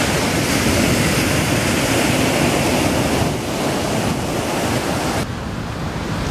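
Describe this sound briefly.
Ocean surf breaking and washing up a sandy beach, a dense steady rush with wind on the microphone.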